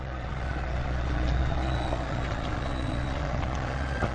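Scania diesel engine of a log-hauling tractor running steadily, getting louder about a second in, with a few brief sharp clanks near the end.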